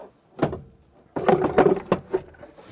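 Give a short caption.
The 19 kg metal case of a Victron MultiPlus inverter/charger being manoeuvred into a wooden locker: a series of irregular knocks, thuds and scrapes.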